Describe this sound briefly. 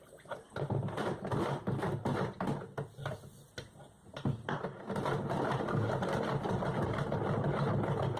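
Sugar poured into a plastic pitcher of liquid with a faint hiss.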